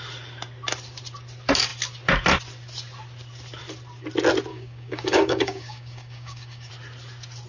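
A spectacle lens being deblocked by hand with pliers: sharp clicks about one and a half seconds in, the loudest as the red blocking pad snaps off. Then soft rubbing and scuffing as the lens is wiped with a cleaning cloth, over a steady low hum.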